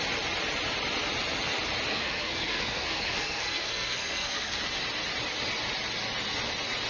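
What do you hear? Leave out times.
Homemade band sawmill running steadily, its blade cutting lengthwise through a teak beam with an even, unbroken hiss.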